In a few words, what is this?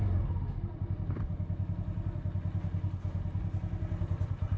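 motorcycle engine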